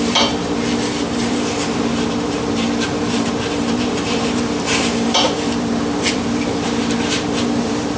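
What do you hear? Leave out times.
Paintbrush scrubbing and dabbing thick paint on a canvas and palette: soft, scratchy brush strokes.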